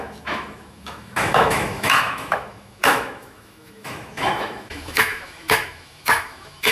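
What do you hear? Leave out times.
A low steady hum.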